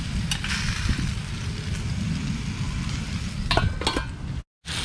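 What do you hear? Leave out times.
Bacon sizzling in a stainless steel frying pan with a little added oil, crackling steadily, with occasional clicks of a metal fork turning the rashers against the pan.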